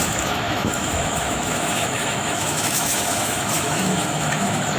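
Steady low background noise with a few soft taps and plastic rustles as plain flour is tipped from a plastic bag onto a steel plate.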